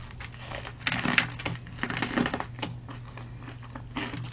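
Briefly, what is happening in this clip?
Close-miked crunching as teeth bite into corn on the cob coated in mayo and crushed hot Cheetos.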